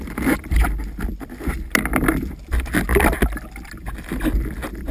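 Water sloshing and splashing around a speargun-mounted camera as it moves between the surface and underwater, with uneven surges, a low rumble and several sharp knocks from handling the gun and the speared fish.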